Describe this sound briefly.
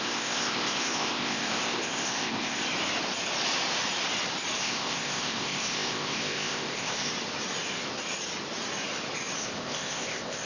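An air pump running steadily, blowing air through a hose into a vinyl inflatable as it fills, with surf washing on the shore.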